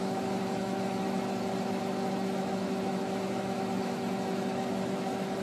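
A 900-watt microwave oven running at full power: a steady hum of several constant tones over a faint hiss.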